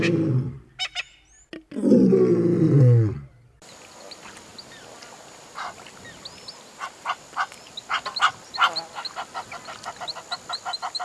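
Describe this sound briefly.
Two long, deep roaring animal calls, the loudest sound here, falling in pitch at their ends.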